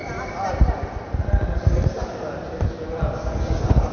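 Footsteps on a hard polished stone floor at a walking pace: dull low thuds, about two or three a second, with faint voices in the background.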